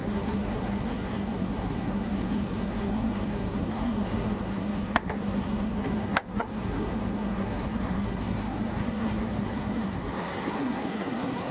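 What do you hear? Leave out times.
Steady hum of a motor yacht running underway on Volvo Penta IPS pod drives.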